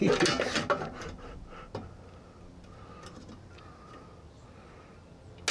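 Small metal tools and thin wire clinking and scraping against the parts of an air compressor pressure switch as its spring is worked back into place: a busy burst in the first second, a few faint ticks, then a sharp metallic click near the end.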